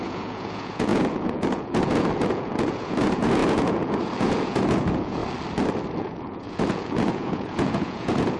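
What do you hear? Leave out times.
Aerial fireworks bursting in a dense, continuous barrage: rapid overlapping bangs and crackles with no break, very loud.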